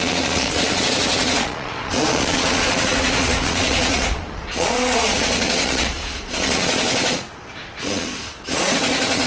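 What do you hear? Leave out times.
A motor-driven machine cutting in and out several times, its pitch sliding as it starts and stops.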